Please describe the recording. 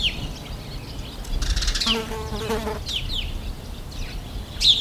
Soundscapes > Urban
250427-15h41 Gergueil Ambience
Subject : Afternoon Ambience of Gergueil Date YMD : 2025 04 27 15h41 Location : Gergueil France. Hardware : Zoom H5 stock XY capsule. Weather : Processing : Trimmed and Normalized in Audacity.
April, Gergueil, Outdoor, Rural, Village